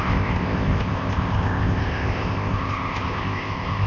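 Steady road traffic noise from passing cars and buses.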